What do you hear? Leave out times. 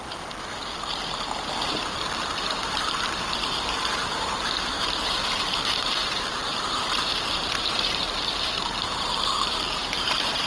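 Loose, seed-like mushroom substrate being stirred with a metal scoop in a steel drum: a steady rustling and scraping.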